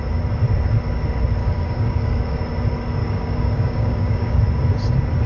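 Cockpit noise of a Bombardier Challenger business jet rolling along the runway after touchdown: a steady low rumble with a constant hum and high whine over it.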